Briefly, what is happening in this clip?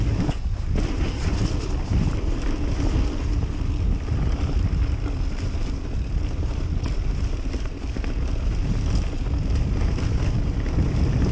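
Wind rushing over an action camera's microphone, mixed with the tyre rumble and chatter of a full-suspension mountain bike descending a dirt forest trail at speed.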